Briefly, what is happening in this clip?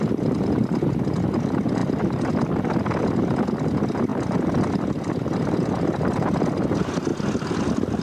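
Boeing Stearman biplane's radial engine and propeller running loud, heard from the open cockpit with wind rushing over the microphone, during the takeoff run.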